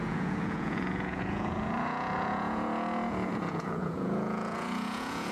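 Ford Mustang Boss 302's 5.0-litre V8 accelerating past, its note climbing, dropping with an upshift about three seconds in, then climbing again.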